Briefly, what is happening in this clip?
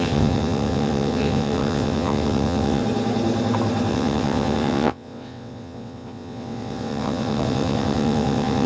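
An engine idling steadily with an even hum.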